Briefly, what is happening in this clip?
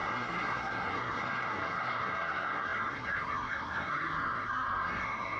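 Ambulance siren on an emergency run, alternating between a fast up-and-down yelp and a stepped two-tone pattern.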